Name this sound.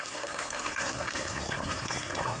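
frying egg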